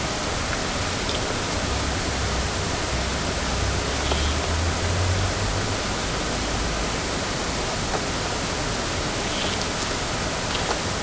Ambience Room
Athmo, Room